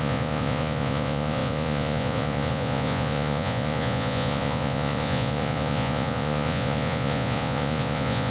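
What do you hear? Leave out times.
Engine of a small concrete mixer truck running steadily while its drum turns and discharges concrete.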